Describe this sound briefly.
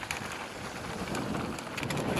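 Wind buffeting the microphone and tyres rumbling over a dirt trail as a Scott e-mountain bike rides fast downhill, with small rattles and knocks from the bike over rough ground. The rush swells and fades with speed.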